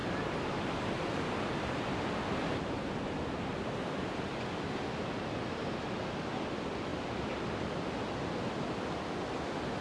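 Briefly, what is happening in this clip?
Ocean surf breaking and washing on a sandy beach.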